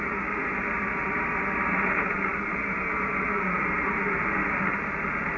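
Amateur radio receiver audio on the 630-metre band (474.2 kHz), a steady buzz and hiss of interference noise with faint tones sliding in pitch through it. The interference comes from the power supply of a fiber-optic internet terminal that is not properly grounded.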